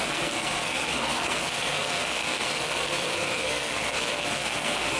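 Pork and chilies in coconut milk simmering in a pan, a steady bubbling hiss.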